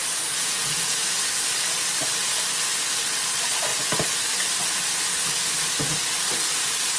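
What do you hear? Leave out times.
Diced pork heart and vegetables sizzling steadily in a frying pan, with a few knocks of the spatula against the pan as they are stirred.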